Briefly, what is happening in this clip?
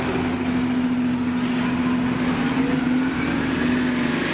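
Nova Bus RTS-06 city bus with a Detroit Diesel Series 50 inline-four diesel running as it drives past and pulls away.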